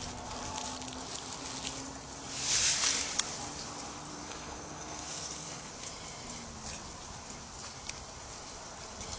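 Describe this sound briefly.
Dry fibrous tinder bundle rustling and crackling as gloved hands fold it around a friction-fire ember.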